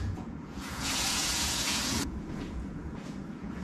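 A water tap running briefly: it comes on abruptly about a second in, runs steadily for just over a second, and cuts off.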